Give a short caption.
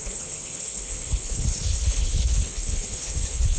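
Steady high-pitched outdoor hiss.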